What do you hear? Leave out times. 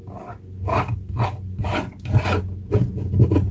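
Plastic display stand of a model airliner scraped and slid across a desk as the model is turned by hand, a run of irregular rubbing scrapes.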